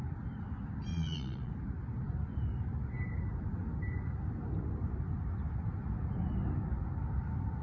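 Birds chirping faintly: a quick descending trill about a second in, then scattered short high chirps. A steady low rumble runs underneath and is louder than the birds.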